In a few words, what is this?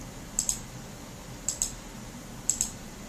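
computer mouse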